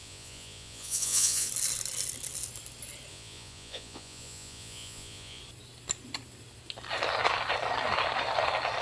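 A rattling burst about a second in, then coffee beans being ground in a coffee grinder: a steady grinding noise from about seven seconds in that stops suddenly at the end.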